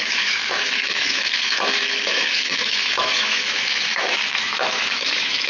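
Sliced onion and garlic sizzling in hot oil in a metal wok at the start of a sauté, with a spoon scraping and knocking against the pan as they are stirred, several times over; some knocks leave a brief ring from the wok.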